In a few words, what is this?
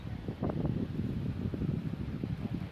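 wind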